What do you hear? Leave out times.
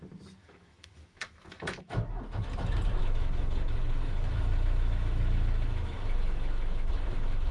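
Sailboat's inboard diesel engine being started after its glow plugs are preheated: a few light clicks.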